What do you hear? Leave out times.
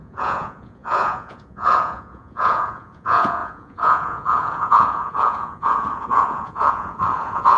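DCC sound decoder in an OO-gauge Bulleid Merchant Navy Pacific model, 35004, through its small onboard speaker.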